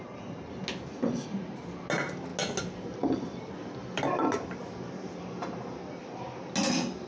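Metal kitchen utensils and steel dishes clinking and knocking in a series of sharp, irregular clatters, while puri dough is handled on a board. The loudest clatters come in a cluster around the middle, with one more near the end.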